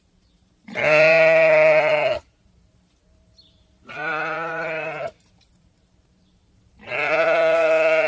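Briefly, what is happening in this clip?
Sheep bleating.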